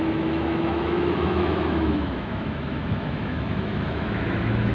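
Trucks and cars driving past close by, a mix of engine rumble and tyre noise. A steady engine hum rises slightly and fades in the first two seconds, and a low engine drone comes in near the end as a truck goes by.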